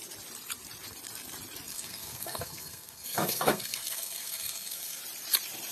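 Water from a hose spraying and running off a JCB 3DX backhoe loader as it is washed, a steady watery hiss with dripping. Two louder bursts come about three and a half seconds in, and a short sharp click follows about two seconds later.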